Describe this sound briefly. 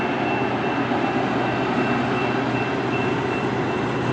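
Metra commuter train of bilevel gallery cars rolling past at a grade crossing.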